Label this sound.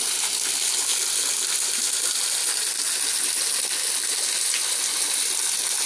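waterfall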